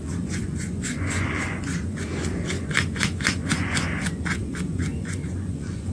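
Paintbrush rubbing paint onto a plastic paint palette in soft scrubbing strokes, with three sharp clicks in quick succession about two and a half seconds in.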